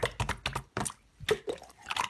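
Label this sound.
slime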